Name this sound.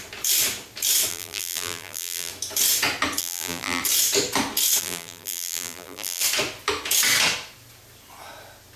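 socket wrench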